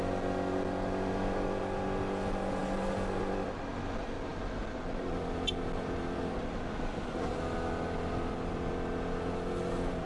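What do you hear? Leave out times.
Yamaha YZF-R6's 600 cc inline-four engine running under the rider at road speed, its note drifting down and back up a few times as the throttle is rolled off and on.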